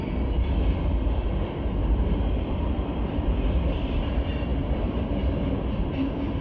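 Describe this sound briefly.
A double-stack container freight train rolls past at close range with a steady, loud rumble of wheels on rail.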